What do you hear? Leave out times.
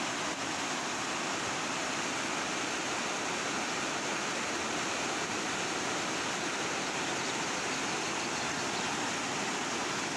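Swollen, muddy river in flood rushing over rocks and rapids, a steady unbroken sound of churning white water.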